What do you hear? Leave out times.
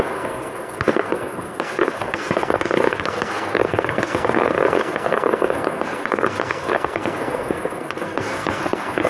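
Fireworks display.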